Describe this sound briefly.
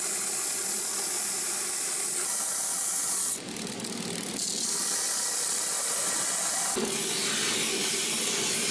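Bandsaws cutting a wooden knife-handle block. One saw runs steadily.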